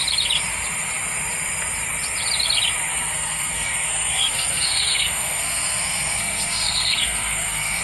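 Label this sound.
bird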